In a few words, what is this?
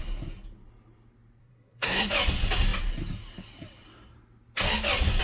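engine starter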